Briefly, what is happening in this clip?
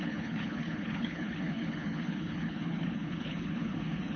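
JCB backhoe loader's diesel engine running steadily as the machine works through mud.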